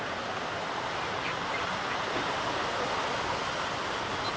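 Steady rushing noise of low North Sea surf breaking on a sandy shore, mixed with wind on the microphone.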